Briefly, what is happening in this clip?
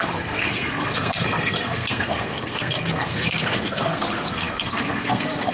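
Small knife scraping and shaving a teak-wood golok handle in short strokes, with scattered sharp clicks and taps of steel on wood.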